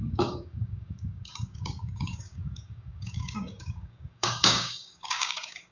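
Plastic food packaging and containers handled on a table: scattered clicks and crinkles over a low rumble of handling, with a louder crackle about four and a half seconds in.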